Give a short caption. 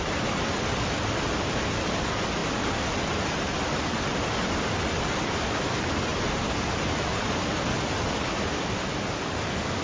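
Fast-flowing valley stream rushing, a steady dense noise.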